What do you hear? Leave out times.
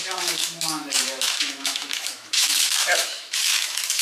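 Speech, with a run of short scraping and rustling handling noises over it.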